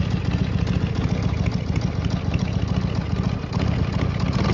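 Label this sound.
motorcycle engine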